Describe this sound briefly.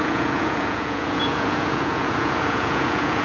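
Fire engine running at the fire scene, a steady engine drone with a mechanical whine.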